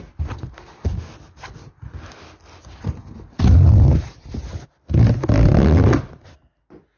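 Corrugated cardboard box being torn open: light knocks and rustles of handling, then two loud rips, each about a second long, one after the other.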